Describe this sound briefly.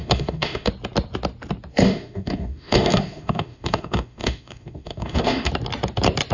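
Irregular small clicks, taps and metal scraping from a Vaultz lock box's combination wheels being turned by finger and probed with a table knife, with a few sharper knocks.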